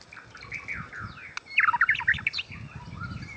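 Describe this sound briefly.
Wild birds chirping and calling over and over, many short sweeping notes following one another in quick runs.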